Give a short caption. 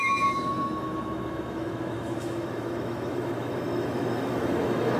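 Railway sounds: two short bursts of hiss.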